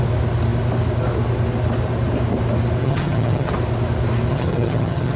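Papers being handled at a hanging-file cabinet: faint rustles and light taps, a few scattered through the middle, over a steady low room hum.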